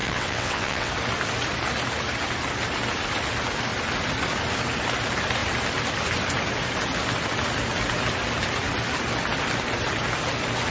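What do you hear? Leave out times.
Steady rainfall, an even hiss of rain with no thunder.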